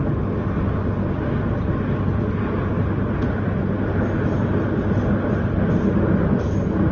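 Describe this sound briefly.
S-Bahn electric commuter train running on the rails, heard from on board: a steady rumble.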